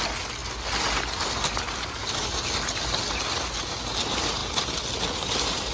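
Steady rustling and crackling of stiff pineapple leaves and newspaper fruit wraps as people move through the field, over a constant low rumble of wind on the microphone.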